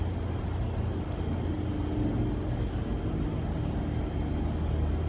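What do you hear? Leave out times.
Steady low rumble of distant engine noise, with a faint hum that shifts slightly in pitch now and then.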